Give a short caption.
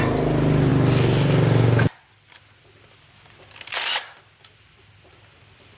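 A motor running with a steady pitched hum.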